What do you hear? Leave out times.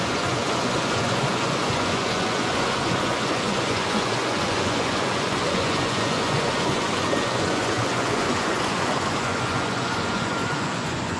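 Mountain stream rushing over a small rocky cascade.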